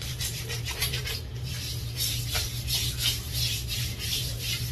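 A hand rubbing body gel cream into bare skin on the shoulder and upper arm: soft, quick swishing strokes, several a second, over a faint steady low hum.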